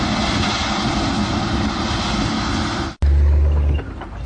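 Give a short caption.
Diesel engine of heavy road-building machinery running steadily.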